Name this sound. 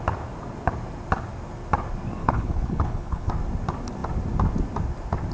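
footsteps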